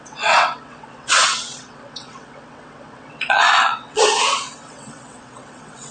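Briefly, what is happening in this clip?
A woman's quick, breathy puffs of air through the mouth, six or so in a row, as she eats a spoonful of food that is too hot.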